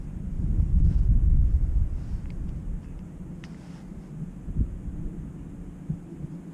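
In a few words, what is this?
wind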